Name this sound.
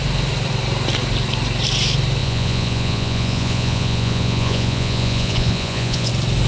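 motor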